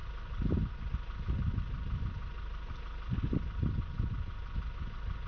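Toyota Hilux engine idling steadily, with irregular low buffets of wind on the exterior-mounted microphone about half a second in and again several times later.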